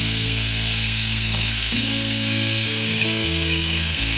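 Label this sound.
frying steak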